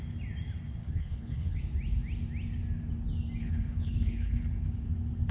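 A songbird singing: a quick run of repeated down-slurred whistled notes starting about half a second in, then a few longer notes near the middle, over a steady low hum and rumble.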